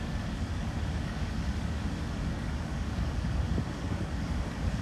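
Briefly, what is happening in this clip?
Low, steady rumble of a GE B23-7 diesel-electric locomotive's 12-cylinder engine as it slowly approaches hauling boxcars.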